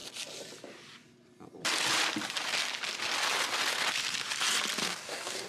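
Paper being crumpled and stuffed down into a vase: a dense crackling rustle, fainter at first and loud from about one and a half seconds in.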